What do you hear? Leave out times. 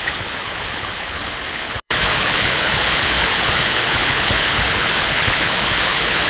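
Steady rush of flowing water from a mountain stream.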